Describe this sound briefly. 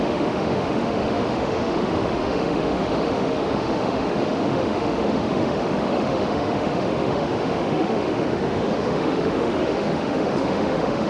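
Clear, shallow river flowing over a cobble riffle: a steady rush of water.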